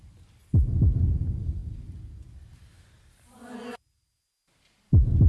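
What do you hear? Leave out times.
Single piano notes struck one at a time in a live concert recording, giving a choir its starting pitches.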